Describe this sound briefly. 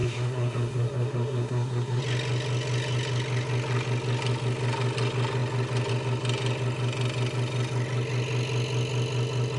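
Hegner Multicut 2S scroll saw running steadily, a low hum with a fast, even pulse from the reciprocating blade.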